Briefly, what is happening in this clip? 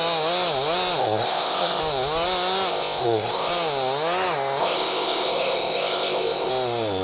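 Two-stroke chainsaw running under load as it cuts low through a dead maple's trunk. The engine's pitch keeps dipping as the chain bites into the wood and picking back up, without a pause.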